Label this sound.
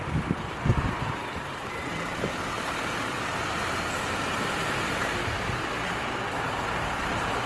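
truck engine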